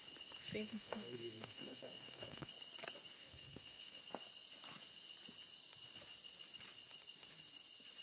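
Loud, steady high-pitched drone of a tropical forest insect chorus, with a thinner, lower steady tone under it. Faint footsteps and a brief faint voice sound through it about half a second in.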